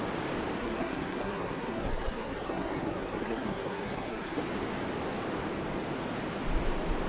Summer Beach Storm
Ambient sound of waves on a beach during storm. August 2021. Recorded on Zoom Hn4 Pro with Rode Videomic microphone. Some wind noise despite dead cat.
Bournemouth, cliff, sea, storm, United-Kingdom, waves, wind